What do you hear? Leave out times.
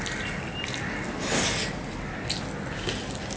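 Close-up eating sounds of a man eating rice and fish curry with his bare hand from a steel plate: moist squishing as his fingers mix the rice, chewing and mouth smacks. A few short sharp clicks.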